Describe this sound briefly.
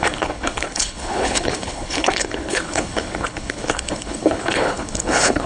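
Chewing and biting a flaky, caramelized layered pastry dipped in cream: a steady run of crisp crunches and chewing clicks.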